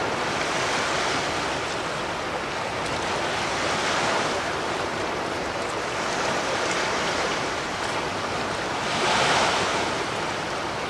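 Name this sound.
waves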